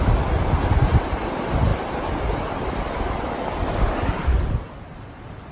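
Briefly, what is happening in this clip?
Steady rushing of fast water below a steel suspension footbridge.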